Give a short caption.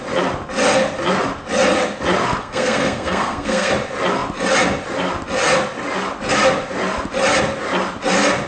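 Roubo-style frame saw resawing a small walnut board by hand, the blade rasping through the wood in a steady rhythm of back-and-forth strokes, cutting on the push.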